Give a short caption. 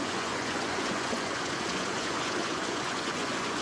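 A small mountain freestone stream rushing steadily over rocks in a little cascade close by, a continuous wash of water.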